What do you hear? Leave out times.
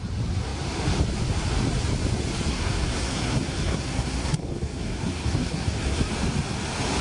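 Steady rushing of Harajiri Falls, a wide waterfall pouring into its basin and the river below, heard as a dense, even roar of water. The level drops and jumps back abruptly a few times.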